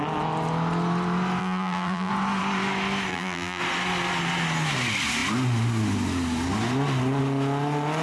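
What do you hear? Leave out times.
Renault Clio Williams rally car's four-cylinder engine revved hard, its pitch climbing and dropping sharply again and again through gear changes and lifts. Tyres squeal in the turns.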